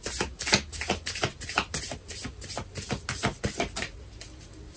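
Deck of tarot cards being shuffled by hand: a quiet, quick, irregular run of card flicks and snaps that stops shortly before the end.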